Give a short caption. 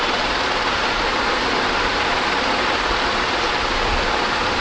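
Steady background hiss and room noise from an open microphone, with a faint low rumble and no distinct events.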